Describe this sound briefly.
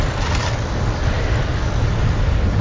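Steady low wind rumble buffeting the microphone of a camera riding on a moving bicycle, with road noise over it.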